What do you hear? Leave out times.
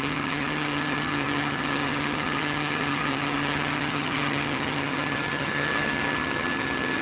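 Diesel engine of a Grove truck-mounted crane running steadily while it holds a roof section on its hook.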